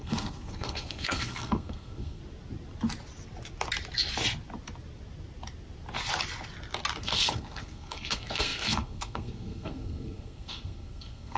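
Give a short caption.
Pages of a K-pop album's photo book being turned by hand.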